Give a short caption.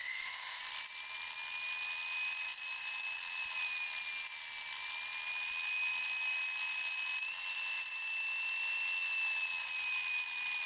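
Karsten Gintschel "Tornado" model steam turbine running at speed: a steady high-pitched whine over a constant hiss of steam.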